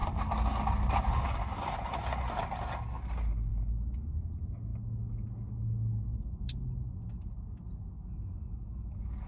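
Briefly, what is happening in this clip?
An iced espresso drink in a plastic cup being tried.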